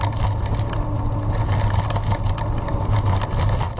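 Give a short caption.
Steady low rumble of a mountain bike riding downhill on a dirt road, picked up by a handlebar-mounted camera: wind on the microphone and the knobby tyre rolling over the dirt, with frequent rattles and clicks.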